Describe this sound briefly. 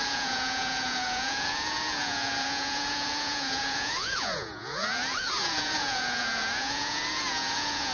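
GEPRC Cinelog 35 FPV drone's brushless motors and propellers whining steadily, heard through the onboard camera.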